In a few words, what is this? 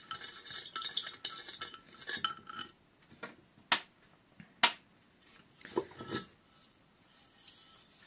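metal nuts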